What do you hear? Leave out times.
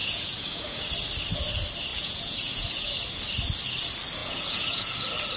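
Steady high-pitched chirring of insects in the forest.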